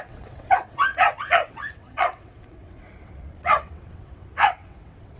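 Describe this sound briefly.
A dog barking over and over in short, sharp barks, irregular and sometimes in quick pairs or runs.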